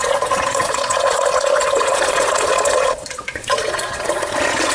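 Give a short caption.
Chicken stock poured from 32-ounce containers into a pot: three pours.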